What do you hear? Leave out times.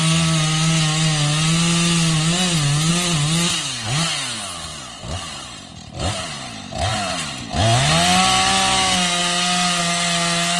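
Two-stroke chainsaw cutting up a felled log.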